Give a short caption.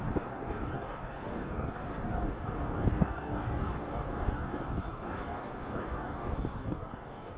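Small commuter motorcycle riding over a rough gravel road.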